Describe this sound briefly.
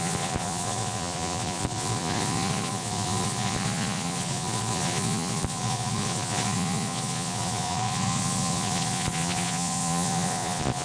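Mitsubishi backpack brush cutter engine running fast, with its nylon-line trimmer head cutting grass. The engine pitch keeps wavering up and down as the line bites into the grass.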